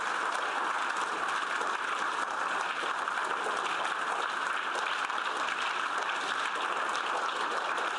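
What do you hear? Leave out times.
A large audience applauding, a dense, steady, unbroken ovation of many people clapping at once.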